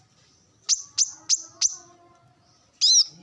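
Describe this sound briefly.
Male brown-throated sunbird calling persistently. Its sharp high chirps come first in quick clusters of two to four.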